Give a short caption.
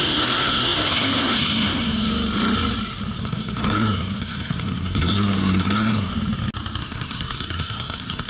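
Can-Am ATV engine pulling through sand.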